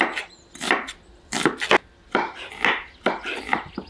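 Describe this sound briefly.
Kitchen knife slicing vegetables on a wooden cutting board.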